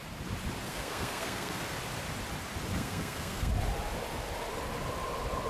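Sea surf washing on the shore, with wind, as a steady rushing noise. A low boom comes about three and a half seconds in, and a faint tone rises and falls after it.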